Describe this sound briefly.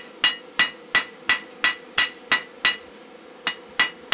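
Hand hammer striking a red-hot steel bar on an anvil, in runs of several quick blows with short pauses, each blow with a short metallic ring.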